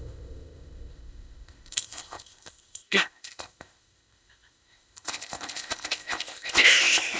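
Low rumble of a car cabin on the move, fading out, with a short cry. After a moment of near silence, a toddler squeals and shrieks over a rushing noise near the end.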